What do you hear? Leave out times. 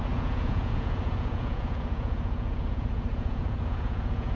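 Semi tractor's diesel engine idling steadily.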